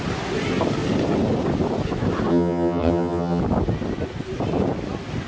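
Wind buffeting the camera microphone in gusts, with ocean surf breaking behind.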